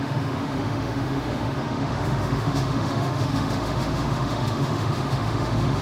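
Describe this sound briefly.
Steady mechanical drone of commercial kitchen machinery with a low hum and a couple of steady tones.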